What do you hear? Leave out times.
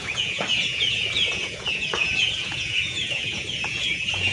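A flock of two-week-old ducklings peeping continuously, many high chirps overlapping.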